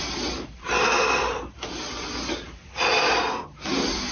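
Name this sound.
breathing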